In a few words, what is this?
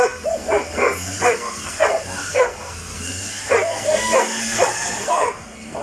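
dog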